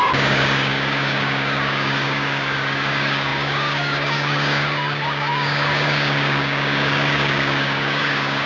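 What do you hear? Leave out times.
Film-soundtrack car sounds: an engine running with wavering tyre squeals.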